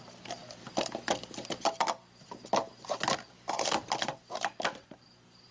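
Plastic Speed Stacks cups clacking together in quick succession as they are stacked up and down in a 3-6-3 sport-stacking sequence: a fast irregular run of sharp clicks that stops about five seconds in.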